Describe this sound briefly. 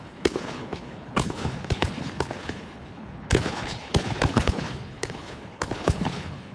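A rapid barrage of aerial firework shells bursting.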